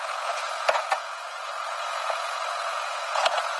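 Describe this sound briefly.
Hands working a van's underbody cover from below: scattered clicks and knocks of plastic and fittings.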